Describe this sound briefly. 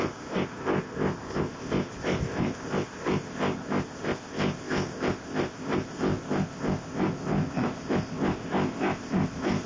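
Caledonian Railway 812 class 0-6-0 steam locomotive No. 828 working steam as it approaches.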